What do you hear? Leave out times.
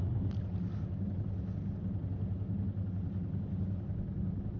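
Small fishing boat's engine running steadily with an even low hum.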